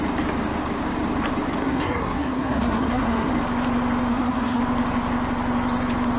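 Narrowboat's diesel engine running steadily, its note dropping slightly and settling about two and a half seconds in.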